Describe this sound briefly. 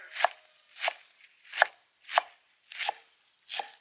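Chef's knife chopping green onions on a round wooden chopping board: after some scattered knocks and scrapes and a short quiet spell.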